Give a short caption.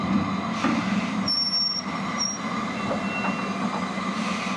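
BR Class 8F 2-8-0 steam locomotive moving slowly with a freight train, its motion and the wagon wheels making a steady rumble.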